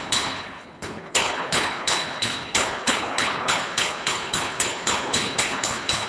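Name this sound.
hammer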